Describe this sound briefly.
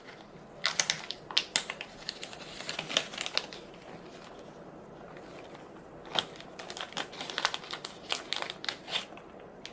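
Small clear plastic zip-top parts bags crinkling as fingers handle and search through them, in irregular clusters of crackles with short pauses between.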